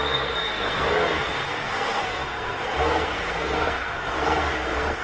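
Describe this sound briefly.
Suzuki Hayabusa's inline-four engine idling, a steady low rumble that swells and eases slightly.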